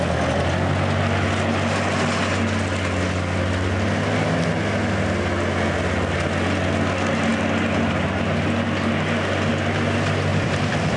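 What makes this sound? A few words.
tractor engine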